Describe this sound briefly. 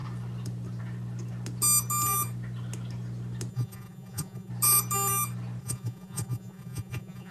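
Blade Torrent 110 quadcopter beeping its idle warning.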